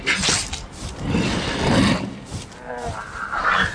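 Werewolf growling and snarling in a film fight, with a sharp hit about half a second in and a brief higher cry near the end.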